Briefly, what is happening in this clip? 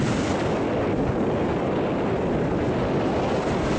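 Sea surf breaking on a sandy beach.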